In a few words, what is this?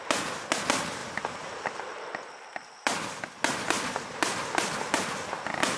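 firework cake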